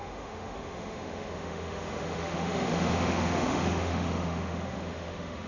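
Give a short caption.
Grey MINI hatchback driving past at low speed.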